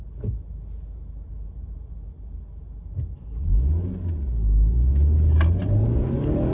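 Honda Civic Type R FN2's naturally aspirated 2.0-litre four-cylinder engine heard from inside the cabin, running low at first, then pulling away hard about three seconds in with the revs climbing steadily and easing off near the end.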